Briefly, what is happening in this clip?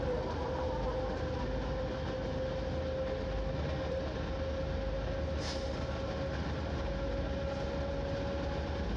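ČSD class M262.1 diesel railcar running under way, heard from inside the passenger compartment: a steady rumble with a thin whine that rises slightly in pitch.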